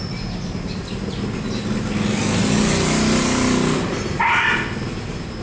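A vehicle passing, its engine rising and then fading over a couple of seconds, followed about four seconds in by a single short dog bark, the loudest sound.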